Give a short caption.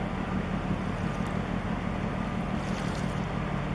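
Steady low engine drone of a small boat under way, with a faint whine that comes and goes and wind on the microphone.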